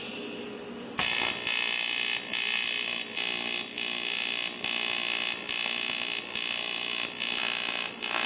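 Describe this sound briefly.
TIG welding arc on aluminium.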